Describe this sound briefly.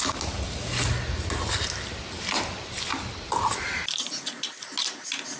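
Metal spoon scraping and clicking against a stainless steel bowl while stirring dry semolina into a wet masala mixture, in faint, irregular strokes.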